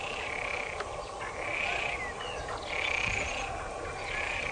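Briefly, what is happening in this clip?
Countryside ambience.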